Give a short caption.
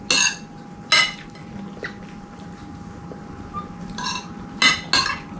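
A spoon clinking against a bowl of soup during eating. There are five short, sharp clinks.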